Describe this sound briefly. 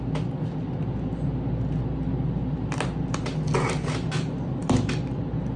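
Cardboard and plastic speaker packaging being handled and opened: scattered clicks, taps and short rustles.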